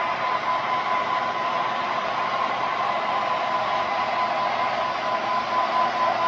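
HO-scale model diesel locomotives (EMD road-switcher models) running under load, their sound decoders playing a steady diesel engine hum through small onboard speakers over the whir of the running gear. It grows slightly louder as the locomotives come closer.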